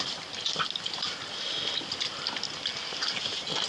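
Irregular light clicks and taps over a faint steady high hiss. The two sharpest clicks come within the first second and a half, and a louder rustling burst comes at the very end.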